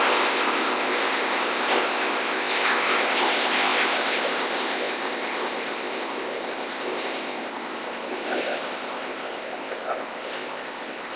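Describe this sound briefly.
Heavy surf breaking and washing over a rocky shore.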